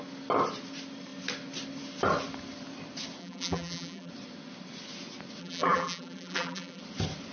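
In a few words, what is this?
dishes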